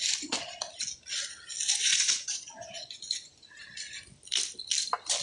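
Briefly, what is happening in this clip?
Dry corn husks being torn and stripped off ears of corn by hand: a string of short, irregular rustling rips.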